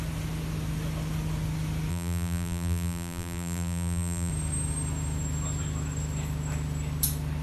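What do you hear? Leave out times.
Alexander Dennis Enviro 200 bus heard from inside the saloon: the diesel engine runs with a steady low hum as the bus slows almost to a stop.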